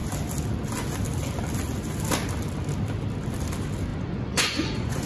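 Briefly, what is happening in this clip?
Scissors and a plastic bag of toasted bread slices being handled.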